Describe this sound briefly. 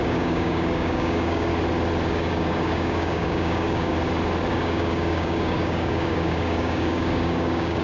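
Piper Super Cub's engine and propeller running steadily at constant power in level flight, heard from inside the cabin.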